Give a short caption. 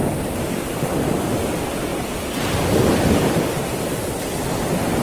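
Heavy storm surf breaking and churning.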